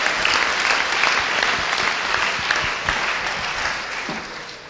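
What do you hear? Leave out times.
Audience applauding.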